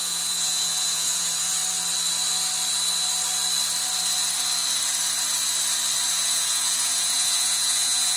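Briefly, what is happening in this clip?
Food extruder running steadily: its belt-driven electric motor and screw give a constant hum with a high whine over a mechanical rush.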